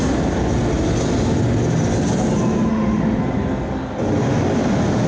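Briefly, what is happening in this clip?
Loud show soundtrack over the arena sound system.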